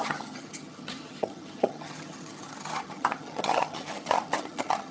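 Scissors snipping through a sheet of scrapbook paper, with the paper rustling as it is picked up and turned. The snips are faint and short, a few at first and more often in the second half.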